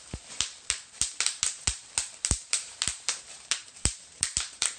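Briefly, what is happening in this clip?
Bubble wrap being popped by hand.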